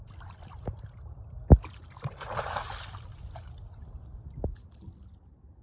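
Hooked speckled trout splashing and thrashing at the surface beside a boat hull, with a burst of splashing about two and a half seconds in. A sharp knock a little over one and a half seconds in is the loudest sound, with fainter knocks before and after.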